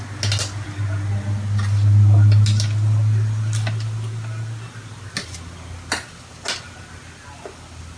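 Spoon and jar clicking as spoonfuls of powdered chicken bouillon are scooped from a plastic jar, with sharp clicks scattered through. Under them runs a low steady hum that fades out a little past halfway.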